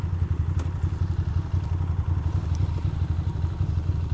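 2006 Ducati Monster 620's air-cooled V-twin idling with a fast, steady pulsing beat.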